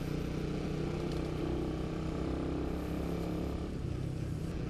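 Suzuki Raider 150 Fi's single-cylinder four-stroke engine running steadily on its stock exhaust while the motorcycle is ridden at low road speed.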